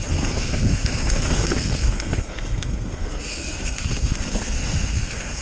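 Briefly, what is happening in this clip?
Bird Aeris mountain bike riding fast down a dirt trail: steady tyre rumble and wind buffeting the microphone, with the chain and frame rattling and sharp knocks now and then.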